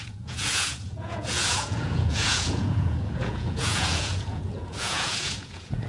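Long-handled bristle broom sweeping grit across a concrete yard: about six swishing strokes, roughly one a second.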